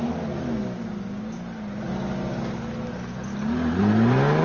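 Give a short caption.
Cars accelerating hard one after another, engine pitch climbing and dropping back at each gear change. There are three loud runs.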